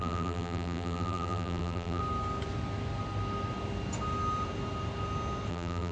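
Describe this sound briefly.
Mototok Spacer electric towbarless aircraft tug moving a Boeing 787-9, its warning beeper sounding over and over in short repeated beeps above a steady hum.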